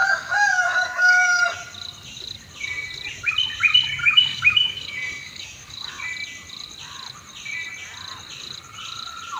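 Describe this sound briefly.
Wild birds calling in woodland.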